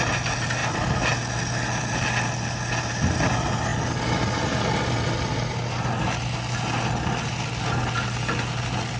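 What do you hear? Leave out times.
Brazing torch flame hissing steadily as it heats a copper refrigerant line joint on a mini-split outdoor coil to debraze it.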